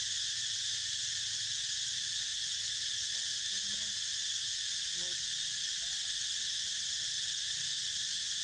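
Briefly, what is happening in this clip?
A steady insect chorus: a continuous high, unbroken buzzing drone with no change in level.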